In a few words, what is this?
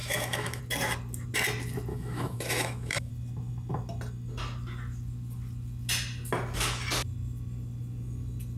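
paint can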